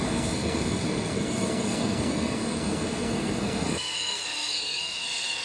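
Beriev Be-200's twin turbofan engines running as the amphibian skims the water, a steady dense rush of noise. About two-thirds through, this gives way to a high turbine whine that slides slowly down in pitch.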